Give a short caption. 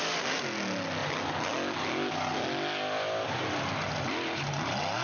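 Mega truck engines at full throttle, their pitch climbing and falling again and again as the driver works the throttle.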